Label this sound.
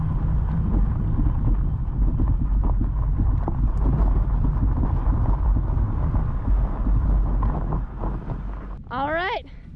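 wind noise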